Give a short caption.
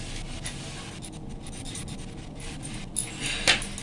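Hand working a crumbly semolina and khoya mixture in a stainless steel bowl.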